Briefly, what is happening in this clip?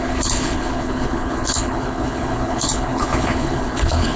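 A handful of sharp, irregularly spaced clicks from a computer mouse and keyboard, over a faint steady hum.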